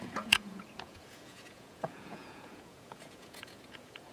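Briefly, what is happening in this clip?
Scattered sharp clicks and knocks of a knife and cut potato pieces against a metal bowl as potatoes are cut by hand.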